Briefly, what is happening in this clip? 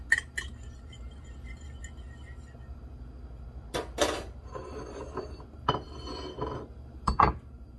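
Fork beating eggs and water in a ceramic bowl.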